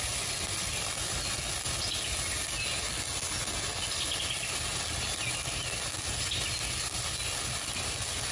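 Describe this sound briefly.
Sunwing Happy Hour sparkler burning with a faint, steady crackle and fizz over a low background rumble.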